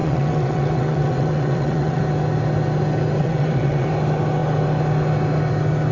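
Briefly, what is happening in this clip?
GE H80 turboprop engine of a DHC-3 Otter floatplane running at low power while taxiing on the water, heard inside the cockpit.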